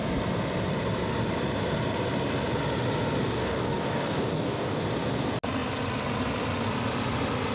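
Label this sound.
water truck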